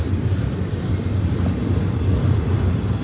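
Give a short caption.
Double-stack intermodal freight train's well cars rolling past close by: a loud, steady rumble of steel wheels on rail.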